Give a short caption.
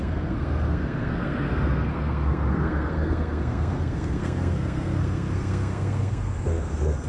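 Road traffic on a city street.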